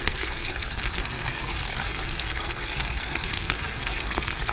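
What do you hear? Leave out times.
Small rocky stream babbling steadily, its water trickling and splashing over stones in a little cascade.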